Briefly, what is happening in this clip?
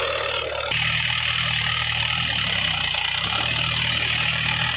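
Engine idling steadily with a knocking beat, the sound of a tractor engine. Its character changes abruptly several times, like joined recordings.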